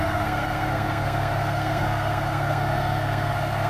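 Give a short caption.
Diesel engine of a parked semi truck idling steadily.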